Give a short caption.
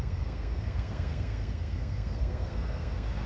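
Double-stack intermodal freight train passing, its container cars rolling by in a steady rumble.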